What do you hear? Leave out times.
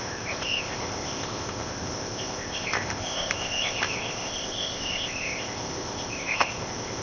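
A steady, high-pitched insect chorus, with birds chirping on and off and a few sharp clicks.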